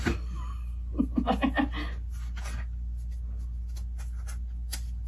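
Light rustling, scattered clicks and taps of hands handling craft materials, plastic eggs and dried moss, over a steady low hum. A short run of vocal sounds about a second in is the loudest thing.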